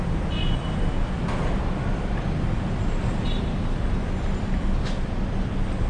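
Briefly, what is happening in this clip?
Steady road traffic noise with a low rumble of wind on the microphone, heard while cycling along a road, with a low engine hum and a few faint clicks.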